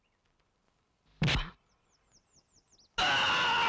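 Film soundtrack: near quiet with a few faint high chirps like birdsong, a single heavy thud about one and a half seconds in, then a loud, steady blast of dramatic background score from about three seconds in.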